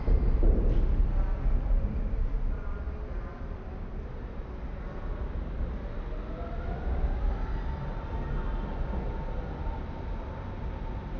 Bösebrücke, Bornholmer Str., Berlin, Deutschland - under bridge, ambience
Bornholmer Str., Berlin, ambience under bridge, trains, bikes, pedestrians
(Tascam DR100MK3, DPA4060)